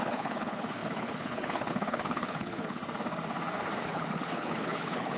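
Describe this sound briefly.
NH90 Caiman military transport helicopter hovering low, its rotor and turbine noise loud and steady.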